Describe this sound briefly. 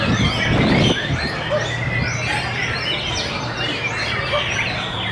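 White-rumped shama (murai batu) singing among a dense chorus of many other caged songbirds, a continuous tangle of overlapping chirps and whistles.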